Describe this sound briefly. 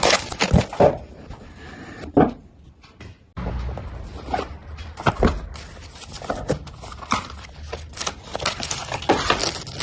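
Smartphone packaging being handled.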